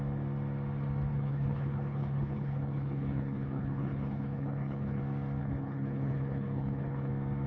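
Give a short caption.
Motor of a wooden river boat running at a steady cruising speed, a constant drone that holds one pitch throughout, with water rushing along the hull.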